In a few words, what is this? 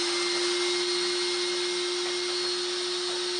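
vacuum cleaner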